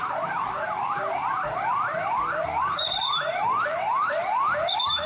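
Police car sirens sounding in quick rising whoops, about two and a half a second. In the first second or so, sirens overlap out of step, then one regular pattern takes over.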